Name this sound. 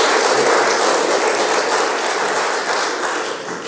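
applause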